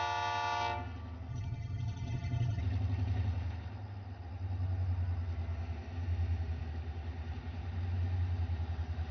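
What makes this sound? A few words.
diesel locomotive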